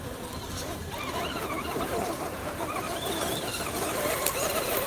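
Electric 1/10-scale RC rock crawler's motor and gears whining as it crawls over loose dirt and gravel, the pitch wavering up and down with the throttle. It gets a little louder in the second half.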